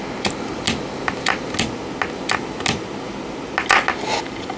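Small toggle switch flipped by hand over and over, about a dozen sharp clicks at two to three a second, with a louder double click near the end. Each flip is one manual clock pulse single-stepping a Z80 CPU.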